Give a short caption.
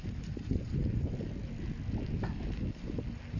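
Riding a bicycle with the camera on board: wind buffeting the microphone and road rumble make a deep, uneven rumble, with a few light clicks and rattles from the bike.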